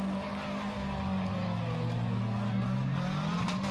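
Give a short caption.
Several minivan and pickup truck engines revving hard at once, their pitches rising and falling against each other as the vehicles accelerate and slow on a dirt figure-8 track.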